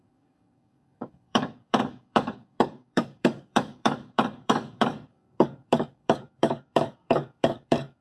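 Steady hammer blows on car body sheet metal, about three a second, straightening a dent while a cable power puller holds the panel under tension. The blows start about half a second in and pause briefly just past halfway.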